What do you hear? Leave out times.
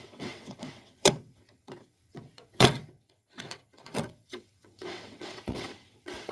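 Irregular knocks, taps and plastic clatter of hands handling a plastic jerry can, its screw cap and a cut plastic-bottle funnel at a tractor's fuel filler.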